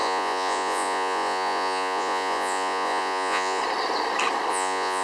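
Forest birds calling: several short, high notes falling in pitch and a few sharp chips, over a steady rushing background noise.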